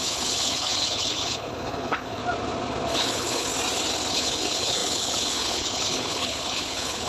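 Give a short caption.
Homemade engine-driven circular saw bench (gergaji srekel) running steadily.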